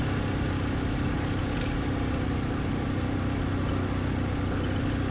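Motorcycle engine running at a steady pace while riding, its hum held at one even pitch, under a constant rush of wind and road noise.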